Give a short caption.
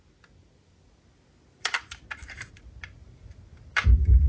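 Small die-cast toy cars being handled and set down, making irregular sharp clicks and clatters.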